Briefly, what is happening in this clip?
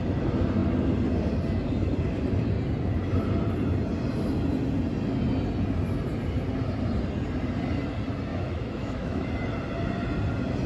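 Double-stack container well cars of a freight train rolling past at speed.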